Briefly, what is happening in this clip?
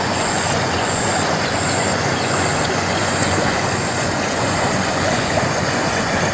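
Insects trilling steadily over the even rush of flowing river water.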